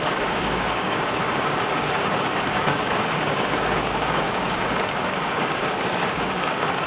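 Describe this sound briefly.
Rain falling steadily on a car's roof and windows, heard from inside the parked car as a dense, even patter.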